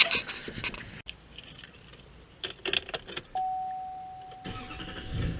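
Keys jangling and clicking as the driver gets into a GMC Sierra pickup, then a steady single warning tone from the truck a little past halfway. Near the end the truck's engine cranks and starts, a low rumble that grows louder.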